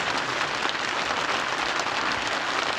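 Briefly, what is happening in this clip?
A steady, even hiss.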